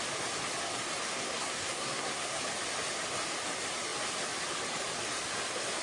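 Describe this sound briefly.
Small waterfall cascading over mossy rocks into a shallow stream: a steady rush of falling water.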